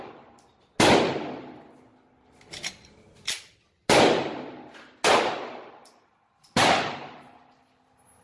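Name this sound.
pistol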